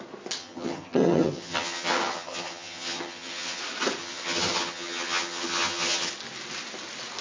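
Bubble wrap crinkling and crackling as it is handled and pulled open around a packaged set of model railway wagons, with one loud thump about a second in as the wrapped package is set down on the board.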